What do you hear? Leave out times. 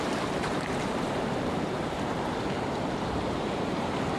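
Class IV whitewater rapids rushing steadily around a kayak, heard up close from the paddler's position, with the occasional splash of paddle strokes.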